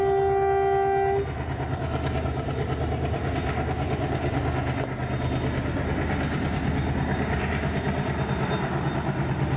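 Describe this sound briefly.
WDP3A diesel locomotive with its ALCO engine hauling a passenger train: a steady engine rumble mixed with wheel-on-rail noise.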